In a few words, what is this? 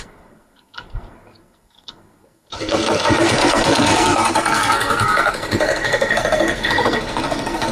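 sewing machine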